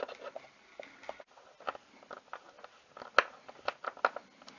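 Hand screwdriver driving a wood screw into a block of scrap wood: a run of irregular small clicks and creaks as the screw turns, with a sharper click near the end.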